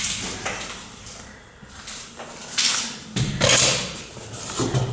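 A door being handled and pushed open: a few short scrapes and knocks, the loudest about three and a half seconds in.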